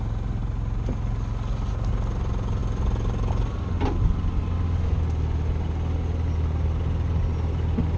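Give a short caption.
Honda portable generator on an electrofishing boat running steadily, powering the shocking booms.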